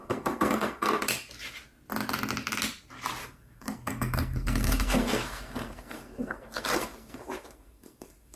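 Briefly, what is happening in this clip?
Rustling, crinkling and snipping as a diamond painting canvas and its paper edge strips are handled and cut with scissors, in irregular bursts.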